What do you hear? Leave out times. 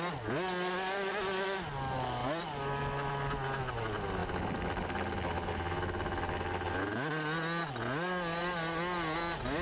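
Motocross bike engine heard from a camera on its handlebars, revving up and down as it is ridden around a dirt track. The pitch climbs and drops again and again with throttle and gear changes, with a few stretches held steady.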